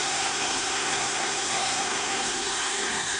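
Otto Arc portable beveling machine running with its cutter on the end of a 3/4-inch pipe elbow, a steady loud whine of motor and cutting. The steady hum drops out about two and a half seconds in, and a falling whine follows near the end.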